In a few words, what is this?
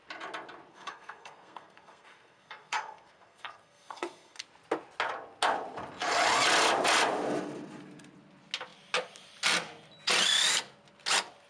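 power drill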